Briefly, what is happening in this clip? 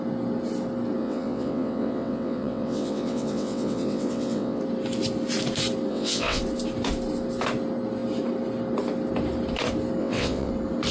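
A steady low hum with a few scattered clicks and knocks.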